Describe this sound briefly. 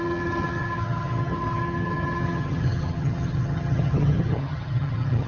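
Wind buffeting the phone's microphone by the river, with a low steady hum underneath that swells and fades.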